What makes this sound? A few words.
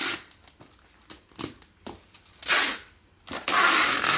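packing tape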